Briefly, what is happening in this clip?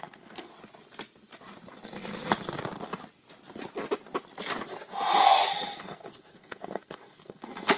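Cardboard toy box being torn and pulled open by hand.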